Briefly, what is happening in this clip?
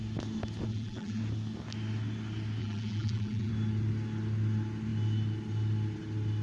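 Farm tractor engine running at a steady speed, its hum pulsing gently, with a few light clicks.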